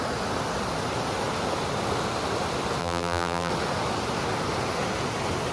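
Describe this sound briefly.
Creek water rushing and splashing as it pours over a rock ledge in a small cascade.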